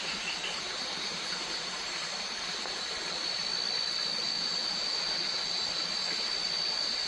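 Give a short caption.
Night-time forest ambience: an even rush like a stream running, with a steady high-pitched insect drone that fades in and out.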